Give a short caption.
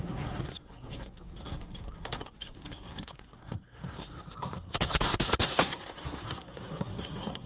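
Gunfire from inside a moving patrol car, with engine and road noise.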